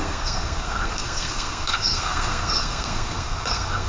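A few faint, sharp clicks and small scratchy ticks as a small metal drawing compass is handled and set onto a warmed wax-painted board, over a low room hum.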